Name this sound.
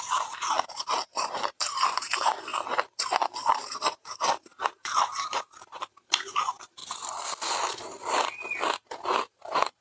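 ice chewing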